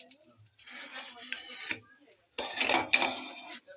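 Handling sounds of a tawa and a ceramic plate clinking and rubbing as a stuffed kulcha is lifted off the griddle onto the plate. A louder, rougher stretch lasts about a second, past the middle.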